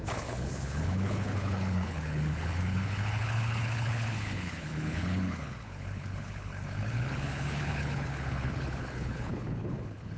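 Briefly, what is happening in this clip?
Chevrolet Silverado dually's 6.6-litre Duramax LB7 turbodiesel V8 working while the truck plows snow, its engine speed rising and falling several times.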